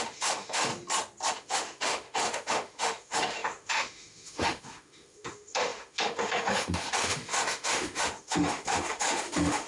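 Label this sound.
hand tool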